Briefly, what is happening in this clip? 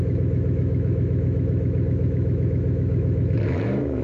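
A 2004 Pontiac Bonneville GXP's 4.6-litre Northstar V8, its mufflers cut out and replaced with straight pipe, idling loudly and steadily through the open exhaust just after a cold start.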